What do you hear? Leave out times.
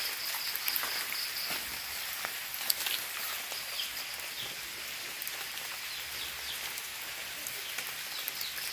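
Outdoor ambience: a steady hiss under high-pitched chirping of birds and insects, with scattered faint clicks.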